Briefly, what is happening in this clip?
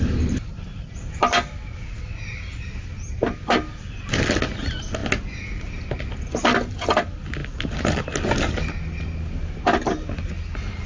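Split kindling sticks being set down one at a time in a black metal fire-pit tray, giving a scattering of short, sharp knocks of wood on metal.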